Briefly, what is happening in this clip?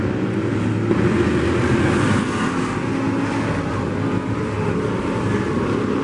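Several dirt-track sport modified race cars' V8 engines running around the track together in a steady, dense drone.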